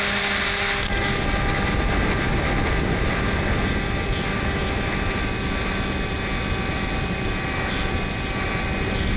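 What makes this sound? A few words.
model aircraft motor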